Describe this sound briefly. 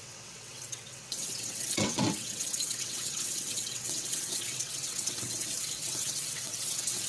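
Water running from a kitchen tap into an enamel pot in the sink.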